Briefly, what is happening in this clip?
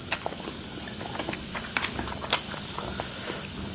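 Close-miked mouth sounds of a person eating spicy instant noodles.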